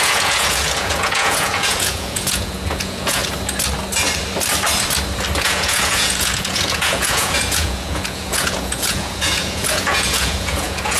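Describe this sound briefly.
Automatic bolt-making machine running: a steady mechanical hum under rapid, irregular metallic clinking and clatter as steel bolt blanks run down the feed rail and through the dies.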